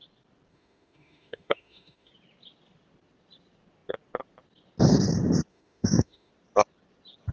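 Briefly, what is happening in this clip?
Live video-call audio dropping out: mostly dead silence with brief clicks and short fragments of sound cutting in and out.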